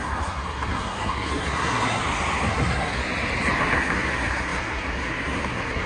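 Outdoor street ambience: a steady rushing noise that swells about two seconds in and eases off again a couple of seconds later.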